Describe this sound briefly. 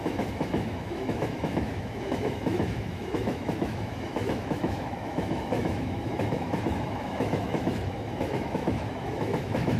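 Freight train wagons passing at speed, with a steady clatter of wheels over the rail joints throughout.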